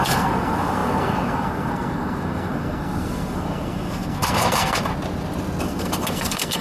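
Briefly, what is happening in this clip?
Food vending machine dispensing a purchase over a steady low hum.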